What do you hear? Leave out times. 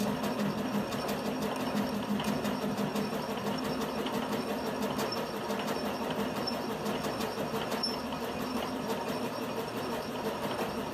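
Metal lathe running with a thread tap spinning in its chuck, driving and cutting the teeth of a free-turning gear blank to form a worm wheel: a steady mechanical hum with fast, even ticking.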